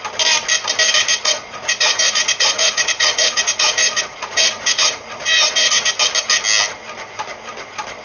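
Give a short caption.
Elka 803-02 cash register's dot matrix printer printing a report: the print head's rapid needle clicks run in loud rasping bursts, line after line, with quieter feed pauses between.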